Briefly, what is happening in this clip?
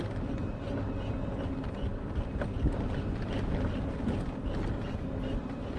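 Riding noise on an Urban Arrow electric cargo bike.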